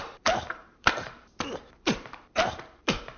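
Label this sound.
hammer blows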